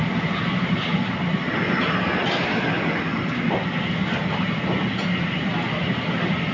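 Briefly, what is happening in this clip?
Commercial wok range's gas burner and kitchen exhaust running with a steady low rumble, while garlic sizzles in hot oil in the wok. A few metal clinks from a ladle against the wok.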